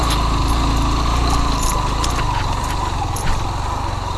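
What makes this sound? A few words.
motorcycle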